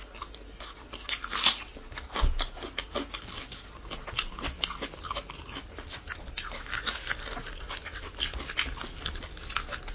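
Close-miked mukbang eating sounds: chewing of rice and chicken, with wet squelches and clicks as fingers work the khichuri and gravy. A single thump comes about two seconds in.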